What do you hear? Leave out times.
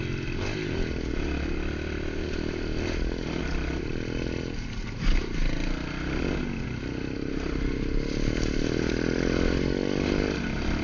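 Pit bike's small single-cylinder engine running under a rider, the revs rising and falling over and over, with the rattle of the bike over rough ground.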